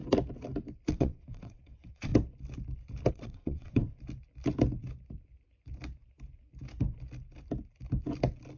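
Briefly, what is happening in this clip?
A 3x3 speedcube turned rapidly one-handed: the plastic layers click and clack in quick, irregular runs with short pauses, mixed with dull thunks.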